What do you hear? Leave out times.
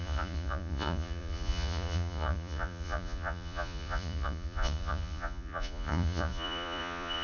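Electric refuse truck's side bin lifter at work.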